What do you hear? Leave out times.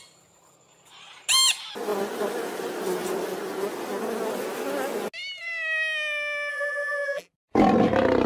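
A string of short animal calls, cut abruptly one after another.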